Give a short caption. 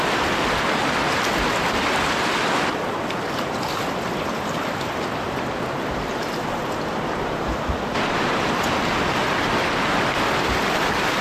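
Rushing whitewater of a flood-high river around a canoe, with wind buffeting the microphone.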